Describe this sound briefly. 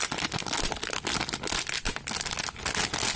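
Clear plastic wrapping and its pink plastic tooth guard crinkling and crackling as they are pulled off a new 40-tooth motorcycle rear sprocket by hand.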